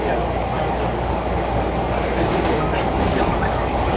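Inside a CTA 5000-series subway car running through the tunnel: a steady, dense rumble of wheels on rail and running gear with a low hum.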